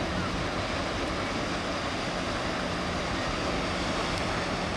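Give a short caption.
Pilot boat's engine running with a steady low hum as the boat passes at speed, over a constant rush of water from its bow wave and wake.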